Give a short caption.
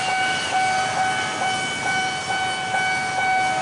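Railway level-crossing warning alarm sounding steadily in several held tones with a faint regular pulse, over the low rumble of approaching trains.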